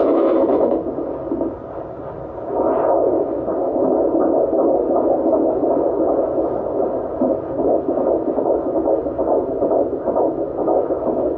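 Fetal heartbeat played by an obstetric Doppler ultrasound monitor: a fast, even pulsing of the unborn baby's heart, starting abruptly and running on steadily.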